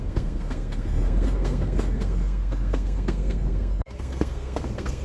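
Narrow-gauge passenger train running, heard from a coach window: a steady low rumble with irregular sharp clicks and rattles from the wheels over the rail joints. The sound drops out for an instant about three and a half seconds in, then carries on.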